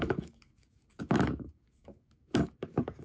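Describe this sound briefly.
Handmade toy bug figures being knocked together and bumped on a tabletop: irregular clusters of dull thunks and quick taps, with short pauses between the bouts.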